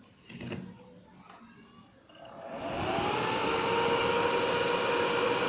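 Large 12 V axial cooling fan wired straight to a 12 V battery. There are a couple of faint clicks as the wire meets the terminal. About two seconds in, the fan spins up with a rising whir, then runs steadily at full speed, working properly.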